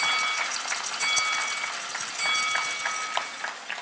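Audience applauding, fading toward the end. A steady high multi-note tone sounds three times over it, about a second apart.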